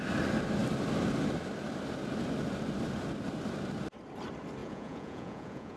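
Steady wind and road noise rushing through the open windows of a 2015 Ford Mustang EcoBoost cruising at about 68 mph. The rush is strongest in the first second or so, cuts out for an instant about four seconds in, and goes on quieter and duller.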